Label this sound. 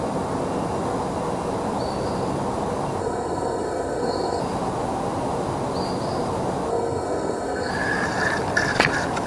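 fishing reel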